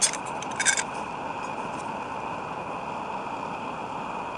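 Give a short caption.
Small camp stove hissing steadily under the pan.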